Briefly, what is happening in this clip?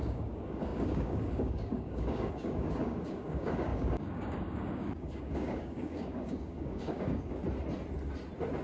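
Train running noise heard from inside a diesel railcar: wheels rolling on the rails with a clickety-clack of rail joints.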